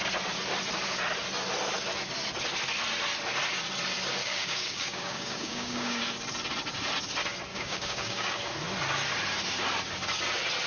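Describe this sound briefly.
High-pressure car-wash wand spraying a jet of water onto a dirt bike. The spray hisses loudly, coming on abruptly and holding steady, with a low steady hum underneath.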